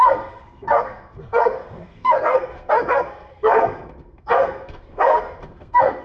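Two dogs barking excitedly and repeatedly, about two sharp barks a second, at a possum cornered on top of a fence.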